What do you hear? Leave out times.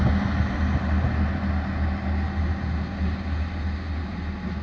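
HŽ series 7122 diesel railcar passing close by, its diesel engine running with a steady pulsing drone and hum.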